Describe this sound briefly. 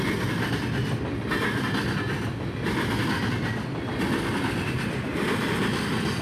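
Double-stack intermodal container train's well cars rolling past: a loud, steady rumble of steel wheels on rail, with repeated clickety-clack as the wheel sets cross rail joints.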